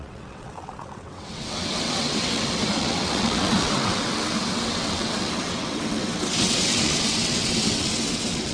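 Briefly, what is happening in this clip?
Lisbon Remodelado tram running along street track and passing close.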